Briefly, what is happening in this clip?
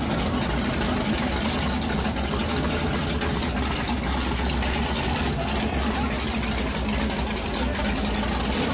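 Drag car's engine running steadily with a deep rumble, crowd voices mixed in.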